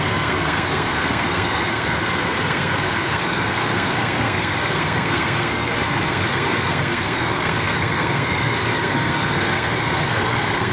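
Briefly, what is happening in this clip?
Belt-driven rice mill running steadily while milling sun-dried paddy into rice: a constant loud machine drone with a few steady whining tones over it.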